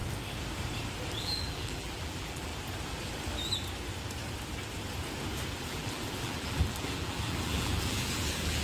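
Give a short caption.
Steady rain falling and pattering on wet pavement and canvas awnings, an even hiss with a low hum coming and going beneath it.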